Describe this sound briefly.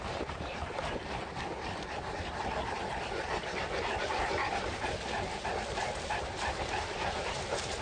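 Several Saint Bernards panting and moving through forest undergrowth: a steady dense rustle with many small clicks and scuffs.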